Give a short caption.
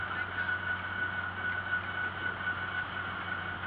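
John Deere tractor engine running steadily while towing a wagon on a paved road.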